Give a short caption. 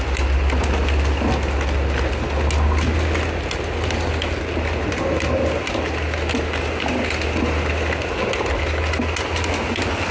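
HO scale model train cars rolling along the track, their wheels clicking sharply and irregularly over the rail joints, with a light rattle.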